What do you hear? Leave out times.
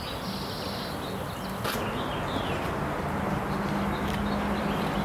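Outdoor ambience.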